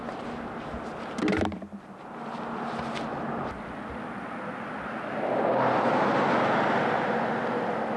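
A single loud knock as a traffic channelizer cone with a weighted base is set down on the road shoulder, then a vehicle driving past on the highway, its tyre and engine noise swelling to a peak about five and a half seconds in and slowly fading.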